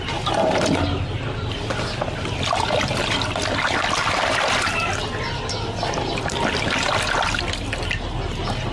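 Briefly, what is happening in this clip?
Vegetables being washed by hand in water in a large metal basin: water sloshing and splashing, with many light knocks as cucumbers and limes bump against the basin.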